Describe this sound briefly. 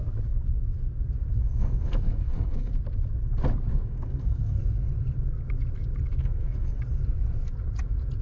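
Vehicle driving along a rough unpaved forest road: a steady low engine and road rumble, with occasional sharp knocks and rattles from bumps.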